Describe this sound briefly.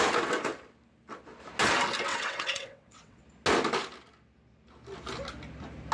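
Keurig coffee maker being smashed with a sledgehammer: many hard blows at uneven intervals, with the plastic housing cracking and breaking apart.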